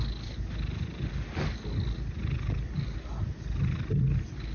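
Tabby cat purring faintly, a low pulsing rumble, while its belly is rubbed.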